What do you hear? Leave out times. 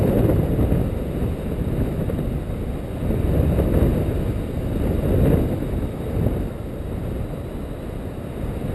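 Wind rushing over the microphone of a paraglider pilot's camera in flight.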